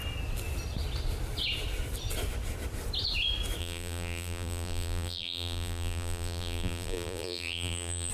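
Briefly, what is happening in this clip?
Woodland ambience.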